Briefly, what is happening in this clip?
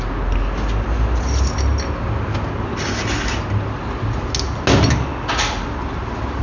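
Small steel parts of a diesel injection pump, its coil springs and spring seats, clinking and jingling as they are handled.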